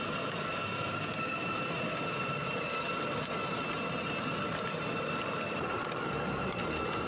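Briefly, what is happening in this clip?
A Fisher-Price Power Wheels Tow Mater 12-volt ride-on truck driving along: a steady high whine from its electric drive motors and gearboxes over the rumble of its hard plastic wheels on pavement.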